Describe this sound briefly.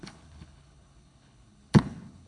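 Steel hammer driving nails through a plywood dust panel into a wooden cabinet frame.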